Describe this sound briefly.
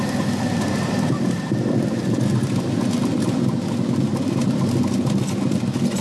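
Cessna 182's piston engine running at idle, heard inside the cabin as the plane rolls out on the runway after landing: a steady low rumble with scattered knocks from the wheels on the pavement.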